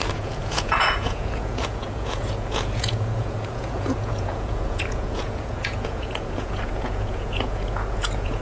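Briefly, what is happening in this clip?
Close-miked eating sounds: a person chewing and biting raw salmon dipped in a spicy seafood sauce.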